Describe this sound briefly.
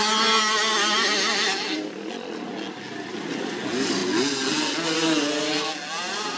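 Engines of small youth motocross bikes revving, their pitch rising and falling over and over as they ride the dirt track.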